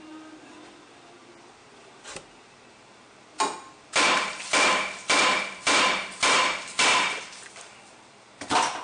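A badly rusted 2006 Ford Escape brake rotor being struck with a steel bar to knock it loose from the hub. There are a couple of lighter knocks, then six loud, ringing metal-on-metal blows a little over half a second apart, and one more blow near the end.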